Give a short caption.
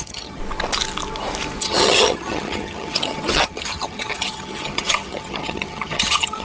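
Close-miked mouth sounds of biting and chewing a soft filled pastry, with scattered short sharp clicks and smacks.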